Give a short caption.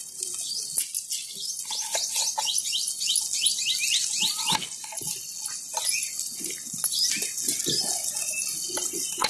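Knife cutting eggplant into chunks on a wooden chopping board: soft slicing and handling sounds with a sharp knock now and then as the blade meets the board.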